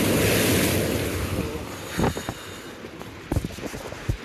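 A sea wave breaking and crashing against a rock seawall, its surf washing loudly and then dying away over the first couple of seconds. Then a few short sharp knocks.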